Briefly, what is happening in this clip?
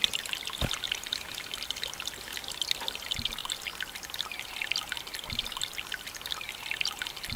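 Running water, a steady stream or trickle.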